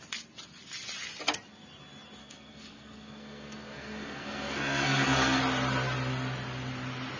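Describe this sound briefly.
Vespa Primavera scooter's single-cylinder four-stroke engine being started with the electric starter.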